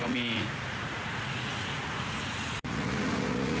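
Passing road traffic as a steady rushing noise, broken off suddenly near the end and followed by a steady engine hum.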